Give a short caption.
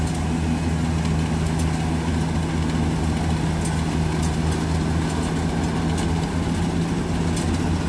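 Yanmar AW70V combine harvester's diesel engine running steadily under load while harvesting rice.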